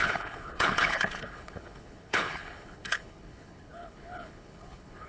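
Shotgun shots fired at a flushed pheasant: a quick volley of sharp reports in the first second and a half, another loud shot about two seconds in, and a fainter one shortly after.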